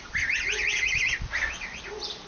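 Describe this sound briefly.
Domestic geese calling.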